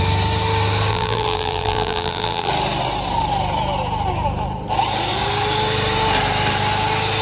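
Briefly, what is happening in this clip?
Power hedge trimmer running steadily with its high whine and blade chatter.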